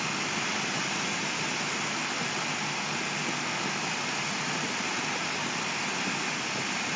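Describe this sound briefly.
Light aircraft engine and rushing airflow running steadily, heard inside the cockpit.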